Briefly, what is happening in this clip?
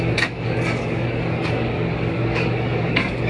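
Steady, loud hum of running kitchen machinery.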